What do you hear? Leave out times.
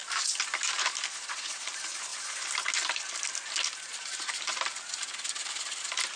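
Wet scrubbing and soft sloshing of soapy water as a moka pot part is rubbed by hand in a plastic tub.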